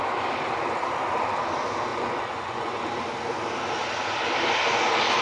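Jet engine noise from a Boeing 737-900ER's CFM56-7B turbofans as the airliner rolls down the runway after landing: a steady rushing engine sound that grows louder and brighter about four and a half seconds in.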